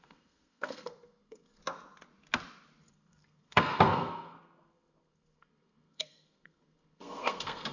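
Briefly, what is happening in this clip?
Metal hand tools knocking, clicking and clinking on motorcycle engine hardware during skid-plate removal and oil draining, in separate short strikes and clatters.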